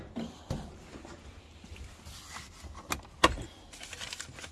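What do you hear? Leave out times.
Mazda RX-7's door being opened and handled: several sharp clicks and knocks.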